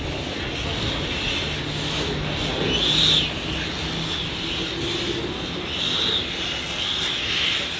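Birds calling in short, scattered calls over a steady background rush of noise.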